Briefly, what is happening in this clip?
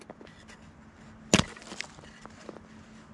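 Firewood being broken up for the stove.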